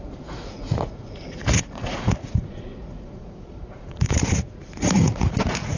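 Handling noise from the phone that is recording, as it is moved and set upright: irregular crunching scrapes and knocks in a few short clusters, one about one and a half seconds in and a longer patch around four and a half to five and a half seconds in.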